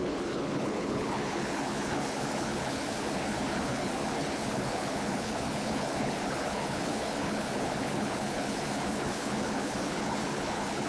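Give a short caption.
Saab 340 twin turboprop engines running steadily as the airliner taxis, with an even propeller drone.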